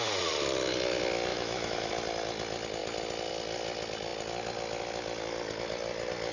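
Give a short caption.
Ryobi chainsaw cutting fallen wood.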